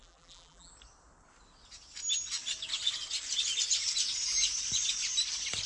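A flock of small birds chirping and twittering together, a dense chatter of quick, high calls that sets in about one and a half seconds in.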